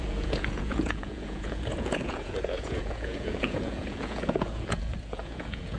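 Four-wheel drive vehicle's engine running low and steady while the tyres crunch over a rocky track, with many irregular knocks and clicks.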